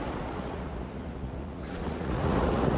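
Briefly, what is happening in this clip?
Ocean surf breaking and washing up the sand, with wind on the microphone.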